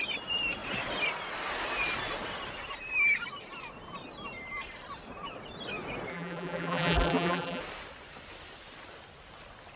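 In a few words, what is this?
ocean waves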